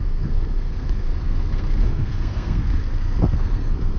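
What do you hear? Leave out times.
Camper van cabin noise while driving on a sandy dirt track: steady low engine and tyre rumble, with occasional brief knocks and rattles.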